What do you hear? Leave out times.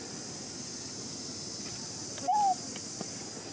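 Steady high-pitched drone of insects.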